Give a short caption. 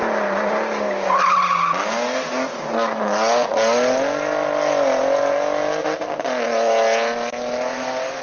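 Hillclimb race cars, among them BMW 3 Series saloons, accelerating hard through a bend one after another, engines revving up and dropping back again and again through gear changes as each car passes. Tyres squeal at times.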